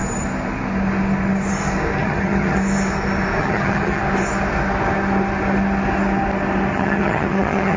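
WAG-7 electric freight locomotive running through at speed and passing close, hauling loaded open wagons: a steady heavy rumble of wheels on rail with a constant low hum from the locomotive. A few brief high squeals come in the first half.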